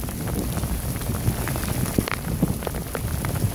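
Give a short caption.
Torrential rain beating down on a flooded street and pavement.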